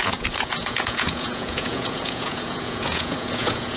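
Plastic cracker wrapper crinkling in the hands: a quick run of sharp crackles over the first second, then a few scattered ones a couple of seconds later.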